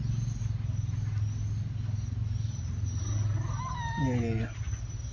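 A steady low rumble throughout, with a short voice sound falling in pitch about three and a half seconds in.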